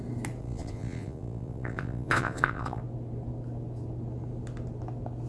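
A few small plastic clicks and taps as the pieces of a clear plastic terrarium ball are handled and fitted together, the busiest cluster about two and a half seconds in, over a steady low hum.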